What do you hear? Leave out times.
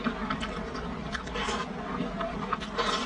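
Close-up eating sounds.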